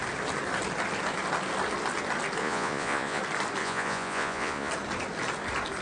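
An audience applauding, a dense steady patter of many hands clapping that keeps an even level throughout.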